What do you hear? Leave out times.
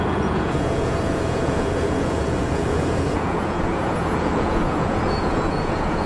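Wirtgen W210 Fi cold milling machine at work removing old tarmac, its 755 hp engine and milling running as a steady, dense machine noise, with a tractor's engine alongside.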